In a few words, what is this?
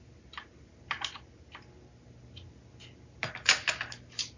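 screwdriver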